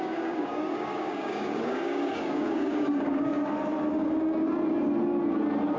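Several Lightning Sprint race cars with 600cc motorcycle engines running at speed around a dirt oval, their engine pitches bending as the cars pass, with one engine settling to a steady tone about one and a half seconds in.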